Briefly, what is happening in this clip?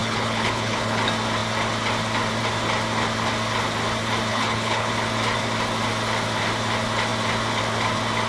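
Forge air blower feeding the fire while a steel blade is brought up to hardening heat.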